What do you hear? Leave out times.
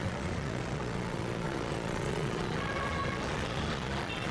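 Street traffic noise.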